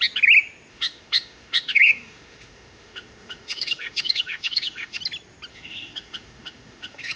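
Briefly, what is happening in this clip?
Sooty-headed bulbul (kutilang) singing.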